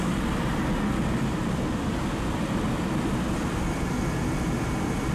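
Sonofresco 1 kg Profile fluid-bed coffee roaster running early in a roast: its blower forces hot air up through the glass chamber and keeps the green coffee beans tumbling. It makes a steady, loud rush of air.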